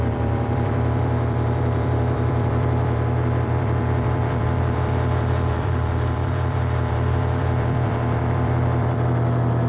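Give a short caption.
Paramotor's two-stroke engine and propeller running steadily in flight, loud and close.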